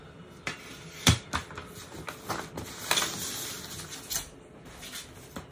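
Metal pattern rulers and a plastic grading triangle being set down and shifted on a paper-covered table: a few sharp clacks, the loudest about a second in, with paper rustling around two and a half seconds in.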